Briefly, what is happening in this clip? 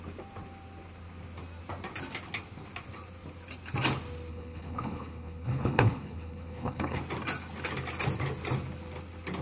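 Komatsu crawler excavator's diesel engine running with a steady hum and a higher whine that comes and goes, while its bucket digs into rocky soil with repeated sharp knocks and clatter of stones.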